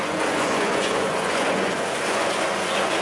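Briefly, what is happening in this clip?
Long-reach demolition excavator's crusher jaws biting through the concrete floors and walls of an apartment block: continuous crunching and grinding, with rubble clattering down and wavering screeches from tearing concrete and metal.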